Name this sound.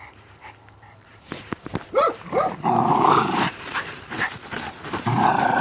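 dog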